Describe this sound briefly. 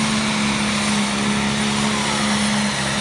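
Pulling tractor's turbocharged diesel engine held at full throttle while dragging a weight-transfer sled, a loud steady engine note under a high, steady turbo whistle.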